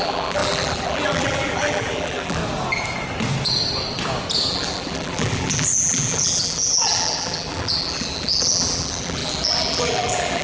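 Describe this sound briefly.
A basketball game on a hardwood court in a large indoor hall: the ball bouncing, sneakers squeaking on the floor and players calling out.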